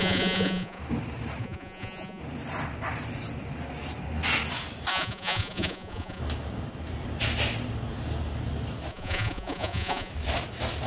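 Paintbrush and masking tape being worked on a wall: soft, scattered rubbing and scraping sounds, with a couple of sharp taps about four and a half seconds in.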